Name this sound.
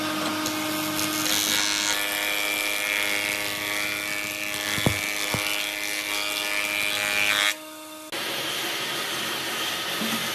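jointer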